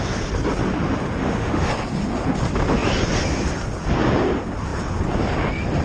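Snowboard sliding and carving on packed snow with wind buffeting the action camera's microphone: a constant low rush, with louder hissing scrapes as the board's edges bite into turns, a few times.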